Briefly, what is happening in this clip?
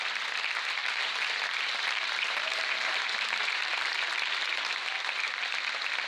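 Large concert audience applauding steadily, a dense, unbroken clapping.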